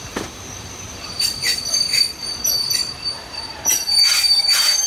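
Passenger coach of a heritage train rolling along, heard from an open carriage window: a low running rumble with a thin, steady high wheel squeal from about a second in, and a series of sharp clatters and squeals, loudest near the end.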